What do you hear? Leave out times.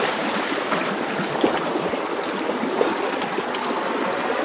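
Shallow, rocky creek water running and trickling in a steady rush.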